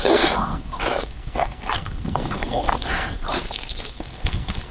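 A person biting and chewing mouthfuls of curried chicken and fufu close to the microphone, in a string of separate bites and chews.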